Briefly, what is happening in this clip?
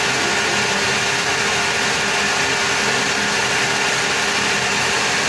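Portable table saw running loud and steady while a wooden aileron is fed through the tilted blade, ripping a bevel along its edge.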